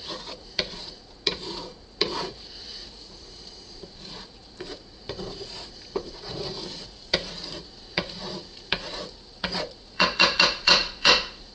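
Wooden slotted spatula stirring and scraping scrambled eggs in a cast iron skillet: soft scrapes and light taps every second or so, then a quick run of five sharp knocks of wood on the iron pan about nine and a half seconds in.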